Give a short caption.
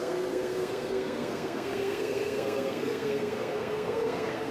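Electric commuter train running out of the station on a far track, with a steady rumble and a hum of pitched motor tones.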